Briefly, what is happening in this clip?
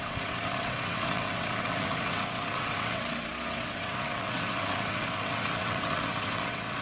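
Container delivery truck's engine running steadily at idle, a constant hum under a strong hiss, with no change in speed.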